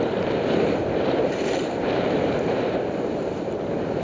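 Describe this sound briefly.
Skis running and swishing through deep powder snow, with wind rushing over the microphone from the downhill speed.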